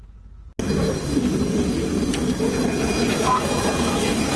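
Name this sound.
jet aircraft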